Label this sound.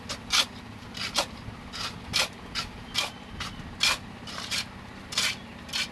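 shovel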